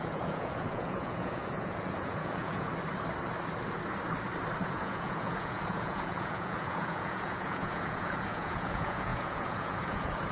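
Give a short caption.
Creek water running over granite boulders: a steady, even rushing.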